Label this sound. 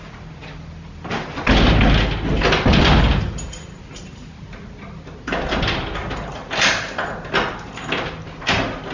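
door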